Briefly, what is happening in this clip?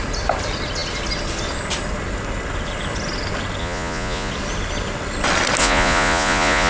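Knife cutting cheese on a wooden cutting board, scattered sharp knocks of the blade on the wood.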